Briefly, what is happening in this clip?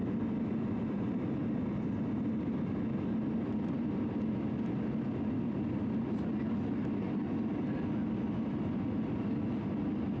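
Cabin noise inside an Airbus A320-200 on approach: a loud, low, steady drone of the engines and rushing air.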